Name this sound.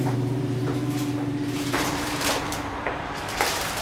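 guitar music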